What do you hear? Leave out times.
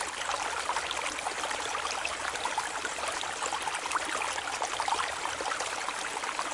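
Steady hiss of noise with fine crackles throughout, sounding like running water.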